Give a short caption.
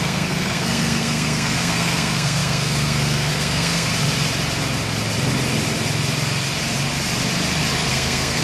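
Walk-behind power trowel running steadily, its small engine humming without a break as the rotating blades float wet concrete.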